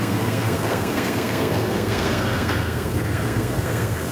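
Woodworking bandsaw running with no load: a steady motor hum and blade whir.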